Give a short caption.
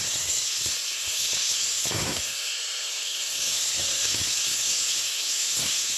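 Handheld electric angle grinder with an abrasive disc grinding a steel tube: a continuous high hiss with the motor's whine underneath. Louder, rougher rasps come again and again as the disc bites into the metal.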